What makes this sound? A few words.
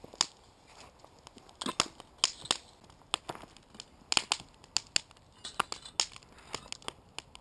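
charcoal briquettes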